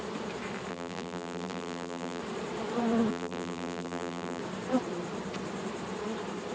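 Honey bees buzzing steadily in a dense hum over an open hive full of frames. The buzz swells briefly about two and a half seconds in.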